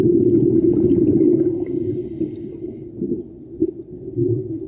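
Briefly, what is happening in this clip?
A scuba diver's exhaled breath bubbling out of the regulator, heard underwater.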